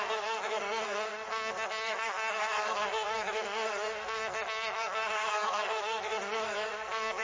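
Flies buzzing, several at once, their overlapping drone wavering up and down in pitch.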